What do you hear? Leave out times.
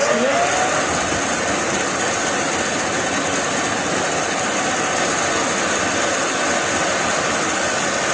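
Metal lathe starting up.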